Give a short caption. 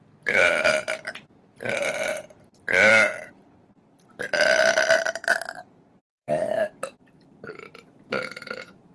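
A string of loud burps from young women, about eight in a row, each one short, with brief pauses between them.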